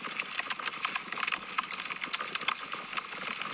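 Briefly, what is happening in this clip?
Wood fire crackling in a fireplace: a continuous stream of small snaps and pops from burning logs, with a few louder pops now and then.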